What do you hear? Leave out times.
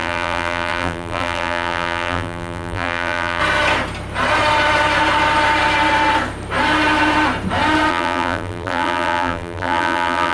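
Electric chain hoist motor whining in about a dozen short start-stop bursts, the same pitch each time, as it inches an engine down on its chain; after the bursts stop, a steady low hum and a few clicks remain.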